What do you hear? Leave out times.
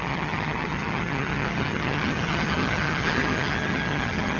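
Road traffic: a steady low rumble of cars and motorbikes passing on a city street, swelling a few times as vehicles go by.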